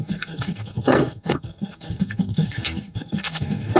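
Plastic-handled spring clamps being pulled off a glued wooden frame and put down: a handful of sharp plastic clacks, the loudest about a second in and another at the end.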